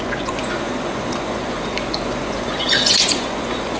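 Fish sauce poured from a bottle into a metal spoon and tipped into a stainless steel bowl: faint small drips, then a single sharp clink of the spoon against the bowl about three seconds in as stirring begins.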